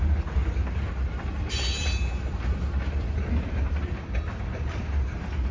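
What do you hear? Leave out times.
Freight cars of a slow Toledo, Peoria & Western train rolling past with a steady low rumble.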